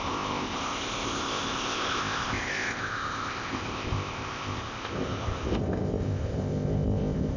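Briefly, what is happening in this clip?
Heavy rain falling on flooded streets, a steady hiss whose level and tone jump at several cuts.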